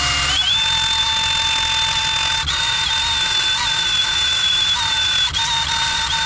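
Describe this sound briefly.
A band file (narrow belt sander) runs in bursts against a part, with a steady high whine and hiss.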